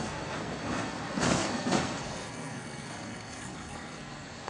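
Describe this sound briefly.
Street traffic noise.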